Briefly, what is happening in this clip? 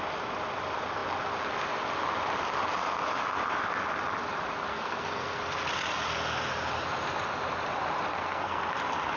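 Steady city road traffic: cars and scooters driving past close by, a continuous rush of engines and tyres that swells several times as vehicles go by.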